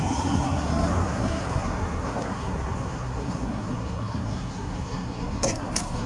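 Steady low rumble of outdoor city ambience, distant traffic. Two quick clicks come close together near the end.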